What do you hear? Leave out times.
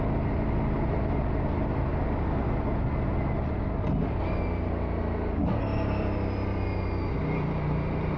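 Aprilia RS 457's parallel-twin engine running at steady road speed under broad wind noise.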